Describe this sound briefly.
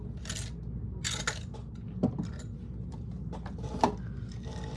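Small objects being handled on a tabletop.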